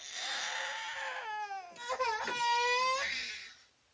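Infant crying: a hoarse first wail that falls in pitch, a brief break, then a louder, clearer second wail that fades out before the end.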